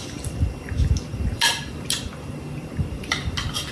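A few short sharp clicks and taps, the loudest about one and a half seconds in, from a baby monkey handling a ceramic plate of orange segments on a tiled surface while it eats, over soft low thumps of its movement.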